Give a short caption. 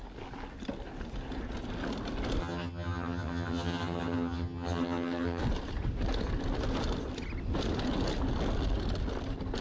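Mondraker Superfoxy enduro mountain bike ridden down a rough trail, heard from a GoPro: a constant rattle of sharp knocks from the bike over rough ground, with tyre noise and wind rumble on the microphone.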